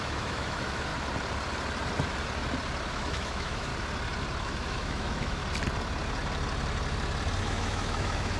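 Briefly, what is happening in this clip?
Land Rover Discovery 4 driving slowly through a rocky stream crossing.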